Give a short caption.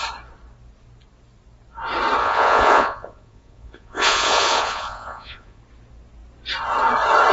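A man breathing hard through his mouth with the effort of each rep of an incline barbell press.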